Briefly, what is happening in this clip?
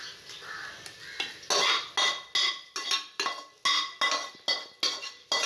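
A spatula scraping and knocking sautéed onion and chilli out of a nonstick kadai into a steel pot of batter. A softer scraping comes first.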